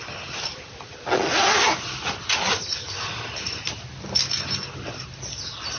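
A zipper being pulled open along the top of a fabric toiletry bag, one longer zip about a second in, followed by shorter zipping and handling sounds as the bag is opened out.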